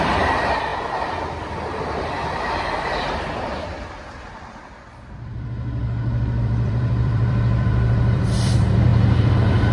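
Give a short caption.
Three trains passing in turn. First, diesel locomotives approaching with a loud engine note.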